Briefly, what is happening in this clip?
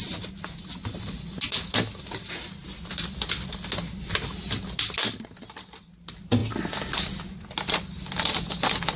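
A cardboard mailer and a clear plastic bag being handled and pulled apart by hand: scattered rustling and crinkling, with many short sharp clicks and bits of tearing.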